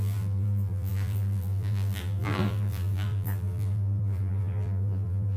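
Cloth rustling and soft handling knocks as a tablecloth is smoothed and tucked over a stacked storage box, with one louder brush or knock a little under two and a half seconds in, over a steady low hum.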